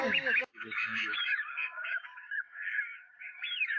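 A dense chorus of wetland animal calls: many short, overlapping, high chirping calls that rise and fall. A man's voice is heard at the start and cuts off abruptly about two-thirds of a second in.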